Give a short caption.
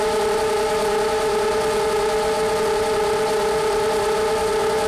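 FPV quadcopter's brushless motors and propellers whining steadily, one droning tone with several overtones.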